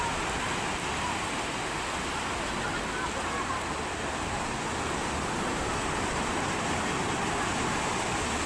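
Steady wash of surf breaking and running up a sandy beach.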